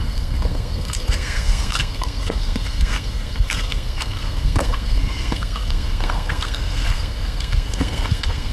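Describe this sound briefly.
Irregular sharp crunches and clicks of someone biting and chewing sour fruit, over a steady high-pitched insect hum.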